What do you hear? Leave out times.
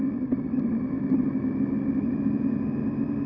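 Triumph Tiger 800 XC's three-cylinder engine running steadily on board at a gentle cruise, its pitch rising and falling a little.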